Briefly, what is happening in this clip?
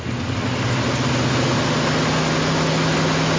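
Chevy Caprice Classic's carbureted engine being cold-started after months of sitting: a brief crank.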